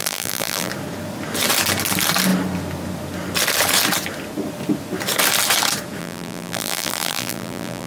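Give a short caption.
Plastic bag of cake flour crinkling as it is handled.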